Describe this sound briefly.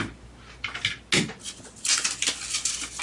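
Hands handling baseball trading cards.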